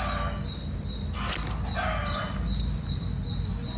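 A sharp tearing snap about one and a half seconds in, as the sealed box of an Apple 20W USB-C charger is pulled open. Short whining animal cries come near the start and again about two seconds in, over a steady high-pitched tone.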